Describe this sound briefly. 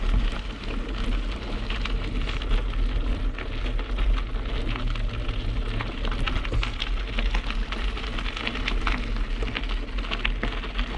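Bicycle tyres rolling over loose gravel and dirt, a dense steady crackle of small stones, with wind rumbling on the microphone.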